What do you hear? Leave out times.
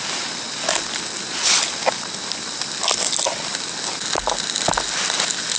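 Chicken breast sizzling in oil in a small camping frying pan on a gas stove.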